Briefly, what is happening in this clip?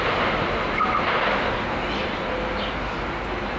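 Electric commuter train cars passing close and fast, a loud rush of wheels on rail with clatter over the joints.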